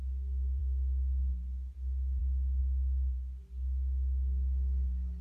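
A steady low hum with fainter, higher tones above it, dipping briefly a few times.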